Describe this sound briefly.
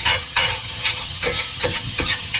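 A metal slotted spatula repeatedly scraping and knocking against a cast iron skillet as dove meat, onion and garlic fry in oil, with a steady sizzle underneath.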